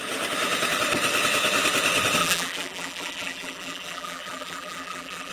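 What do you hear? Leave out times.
Swardman Electra battery-electric reel mower running over grass.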